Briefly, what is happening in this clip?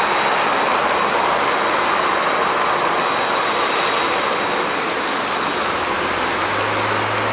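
Boeing 787 Dreamliner taxiing onto the runway with its engines at idle, heard from a distance as a steady rushing hiss.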